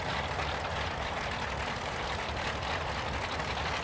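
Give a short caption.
The Bristol Freighter's two Bristol Hercules 14-cylinder sleeve-valve radial engines running steadily at low taxi power as the aircraft taxis.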